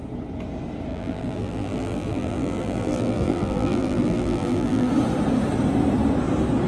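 A steady engine-like rumble that slowly grows louder.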